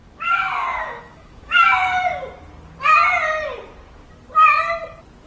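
Domestic cat giving a run of mating calls: about five drawn-out yowls in a row, each one bending down in pitch at its end.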